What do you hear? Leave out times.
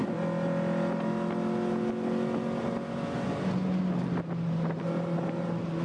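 Lotus Elise engine heard from inside the cabin while driving hard on a race track.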